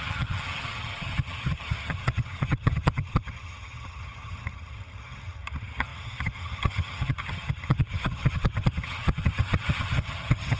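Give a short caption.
Wind buffeting the microphone of a head-mounted camera on a fast ski run, with skis hissing and scraping over groomed snow.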